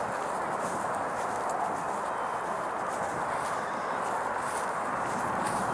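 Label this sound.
ambient noise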